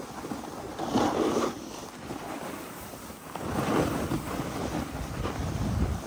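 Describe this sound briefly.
Wind rushing over a handheld phone's microphone while snowboarding downhill, together with the snowboard sliding and scraping over chopped-up snow.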